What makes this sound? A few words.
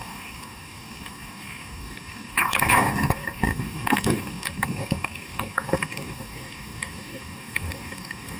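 camera handling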